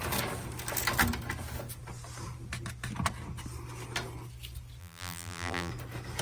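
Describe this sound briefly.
Low steady hum from the furnace, with scattered small clicks and rustling as wiring is handled at the furnace control board.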